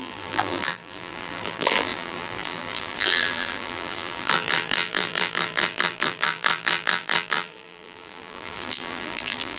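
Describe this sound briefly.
Small hammer tapping a sealed brass padlock, its key jammed in, against a block of wood to knock the pins out of the drilled pin chambers. A few scattered taps come first.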